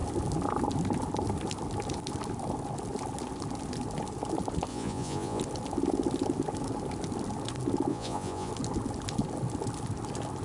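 Underwater coral-reef ambience through a hydrophone: the steady crackle of snapping (pistol) shrimp, many sharp clicks over a constant hiss. There are two short low buzzing pulses about six and eight seconds in.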